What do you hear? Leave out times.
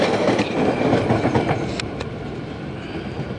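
Bangladesh Railway intercity passenger coaches passing close by, their wheels running on the rails.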